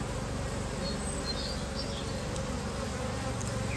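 Many honeybees buzzing around an opened hive, a steady low hum.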